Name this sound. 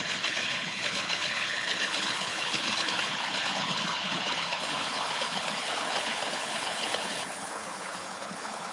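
model train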